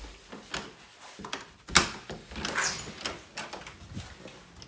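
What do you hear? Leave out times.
A door being worked open by hand: a series of clicks, knocks and a scraping rush.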